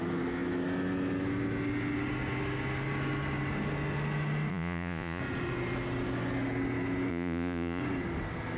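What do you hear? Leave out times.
Snowmobile engine running under way, its pitch dipping and climbing again several times as the throttle eases and opens, with a steady high whine alongside.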